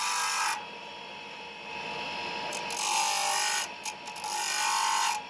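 A chunk of pink rock salt is ground against a spinning disc on a bench motor. A loud rasping grind comes each time the salt is pressed to the wheel, three bouts in all, with the motor's steady whine between them, as the salt is shaped by hand into a heart.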